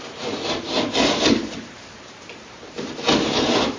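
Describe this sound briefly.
Razor (utility) knife cutting into drywall in repeated passes along a marked line, deepening the score to cut through the board.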